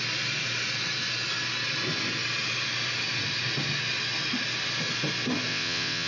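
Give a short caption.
Steady hiss of steam escaping from the dumpling and steamed-bun steamers.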